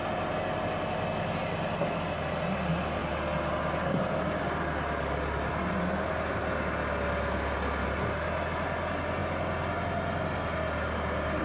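Massey Ferguson 375 tractor's diesel engine running steadily under load as it pulls a heavily loaded sugarcane trolley. A small knock about one and a half seconds in.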